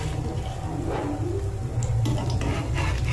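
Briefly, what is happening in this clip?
Steel spatula scraping and tapping against a stainless steel frying pan as fritters are turned in shallow oil.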